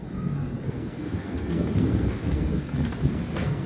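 A rainstorm: rain falling with a steady low rumble that runs throughout.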